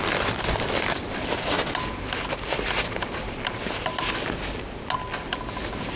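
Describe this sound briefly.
Hands handling a folded travel umbrella in its fabric sleeve.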